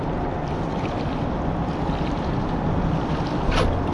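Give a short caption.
Steady wind and water noise on open water.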